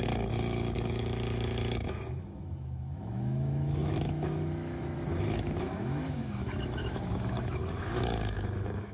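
Drag car engine running loud and steady, then its pitch dips and climbs about two and a half seconds in, and it revs up and down for the rest.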